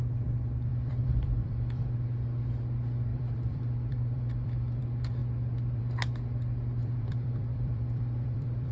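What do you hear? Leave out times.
Scattered light clicks and taps of hands working on a laptop's internal parts and cable connectors, over a steady low hum.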